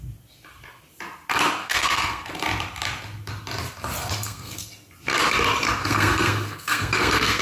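Fingernails picking and scratching at the seal on top of a plastic peanut butter jar, tearing it open: nearly quiet at first, then bouts of scratchy crackling from about one and a half seconds in, loudest in the last three seconds.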